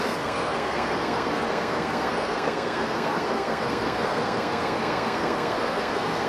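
Steady city street noise: a constant wash of traffic.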